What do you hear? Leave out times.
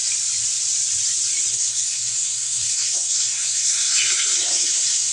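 Chicken pieces deep-frying in hot oil in a wok: a steady sizzle that swells now and then, with occasional light knocks of metal tongs turning the pieces.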